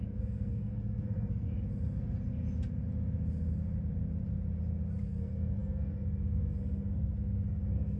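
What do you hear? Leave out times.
Passenger train running at speed, heard from inside the carriage.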